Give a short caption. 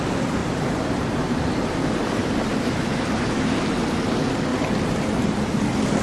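Outboard-powered sport boats running past at speed: a steady low engine drone under the rush of hull spray and wake.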